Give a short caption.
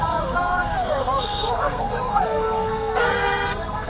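A dense crowd with many horns tooting over one another.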